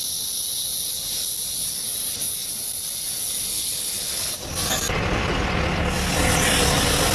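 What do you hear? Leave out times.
Compressed air hissing steadily from an air line, with brief breaks, as a car radiator is pressurised for an underwater leak test.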